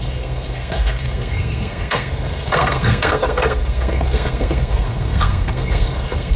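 Metal hand tools, a socket extension and spanner, clinking and rattling as they are handled: a sharp metallic clink about half a second in, another about two seconds in, then a quick run of small clicks and rattles.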